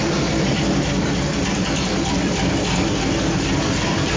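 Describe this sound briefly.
383 cubic-inch small-block Chevy stroker V8 running on an engine dyno at a steady speed, loud and even, with no revving.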